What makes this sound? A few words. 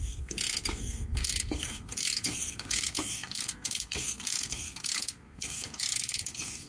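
ratchet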